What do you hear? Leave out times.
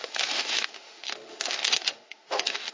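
Crinkling of a clear plastic bag of ribbon candy as it is picked up and handled, in several short rustling bursts.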